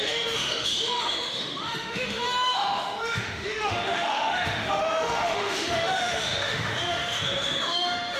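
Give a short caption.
A basketball being dribbled and bounced on a gym floor during live play, amid indistinct shouting and chatter from players and spectators that echoes through a large gymnasium.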